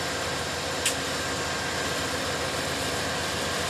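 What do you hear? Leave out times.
Diesel engine of an Amtrak passenger locomotive idling steadily while the train stands in the station, growing slowly louder.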